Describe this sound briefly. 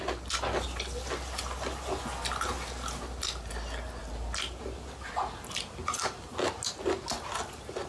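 Close-up eating sounds of a person chewing roast pork and rice: many short wet mouth clicks and smacks, some louder bites in between.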